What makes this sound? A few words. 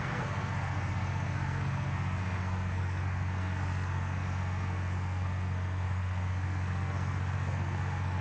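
wheel loader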